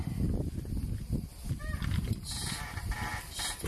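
Loose sheets of paper rustling and being handled, with irregular low knocks and rumble against the microphone, and papers crackling more loudly in the second half.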